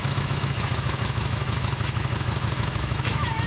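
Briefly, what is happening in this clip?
Harley-Davidson Sportster's air-cooled V-twin idling with a fast, even, throbbing beat, moments after starting, with a new S&S Stealth air cleaner fitted.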